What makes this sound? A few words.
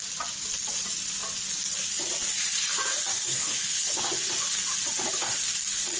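frying onion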